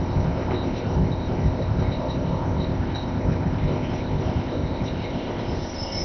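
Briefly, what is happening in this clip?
RTS city bus heard from inside the cabin while riding: steady engine and road rumble with a humming drone.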